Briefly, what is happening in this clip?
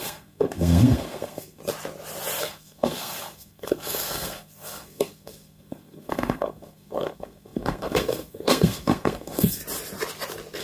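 Hands opening a cardboard Blue Yeti microphone box: fingers pick and scratch at the top flap and tear at the packaging, in irregular short scrapes and crackles, with louder bursts now and then.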